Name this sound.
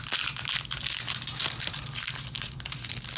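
foil wrapper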